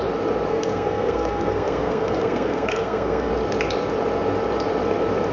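Masala-coated chicken pakoda pieces sizzling in hot deep-frying oil in an aluminium kadai as they are dropped in one by one, with scattered small pops and crackles over a steady sizzle.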